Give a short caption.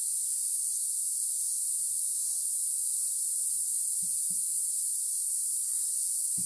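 Dense chorus of rainforest insects, an unbroken high-pitched shrill, with a few soft low knocks now and then.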